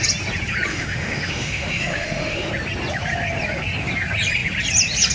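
Chorus of many small wild birds chirping and trilling, busier near the end, with a fainter, lower drawn-out call in the middle.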